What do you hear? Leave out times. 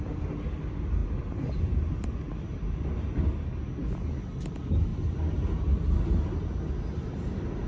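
R46 subway car running through a tunnel, heard from inside the car: a steady low rumble of wheels on rail.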